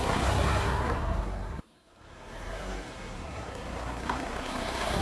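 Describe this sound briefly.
Plastic toy cement mixer truck rolled back and forth across a tabletop.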